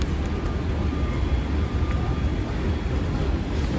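Steady low rumble of city street traffic and idling vehicles, with no voices.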